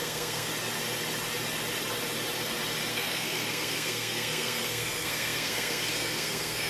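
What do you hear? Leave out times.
Hot water running steadily from a kitchen faucet into a plastic pitcher as it fills.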